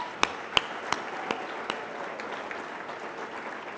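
Audience applauding in a hall, with about six sharp, loud hand claps close to the microphone from the person at the podium, roughly three a second, that stop about two seconds in while the crowd's applause carries on.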